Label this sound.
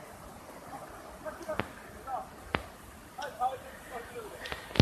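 snow shovel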